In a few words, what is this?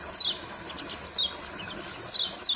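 white-eye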